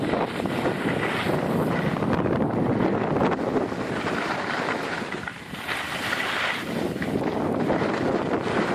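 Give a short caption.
Wind rushing over the microphone of a camera carried by a moving skier, together with skis scraping and hissing over packed snow.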